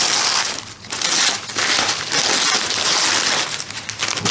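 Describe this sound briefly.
White paper wrapping crinkling and rustling as gloved hands unwrap a potted orchid.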